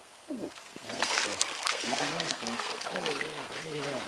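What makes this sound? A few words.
wading water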